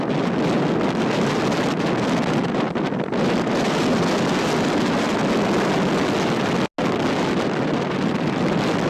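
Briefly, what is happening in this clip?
Steady wind rushing over the microphone of a camera carried in a moving vehicle, mixed with road noise.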